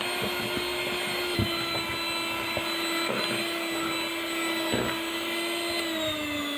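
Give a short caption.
Electric hand mixer running at high speed, a steady motor whine as its beaters whip cake batter, with a couple of knocks of the beaters against the glass bowl.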